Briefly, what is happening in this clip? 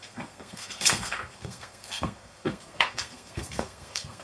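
Cats leaping, landing and scrabbling on a wooden floor while chasing a wand toy: irregular sharp knocks and taps, a few of them louder.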